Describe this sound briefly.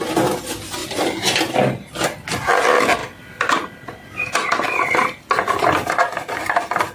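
Plastic cover of a safety breaker being fitted and screwed on: irregular clicks, taps and scrapes of hard plastic and a screwdriver against the box.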